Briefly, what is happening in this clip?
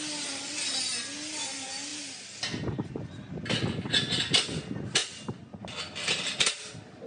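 A power tool runs with a steady whine that wavers slightly in pitch.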